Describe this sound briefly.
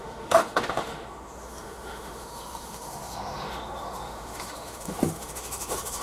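A thin metal stirrer scraping and clinking against a glass jar of coarse sand soaked in water, stirred to drive out trapped air.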